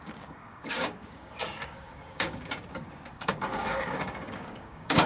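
Clanks and rattles from the metal cargo bed of a Club Car Carryall Turf 2 as it is handled and tipped up: about five separate knocks with some scraping between them. The loudest clank comes near the end and leaves a brief metallic ring.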